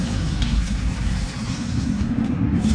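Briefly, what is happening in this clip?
Paper template and masking tape being handled and pressed down.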